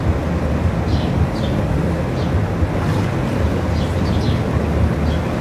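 Hot tub jets churning the water with a steady rushing and bubbling. Short high chirps come through it every second or so.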